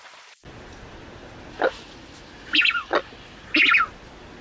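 Falkland steamer duck calling: about five short, separate calls at uneven gaps.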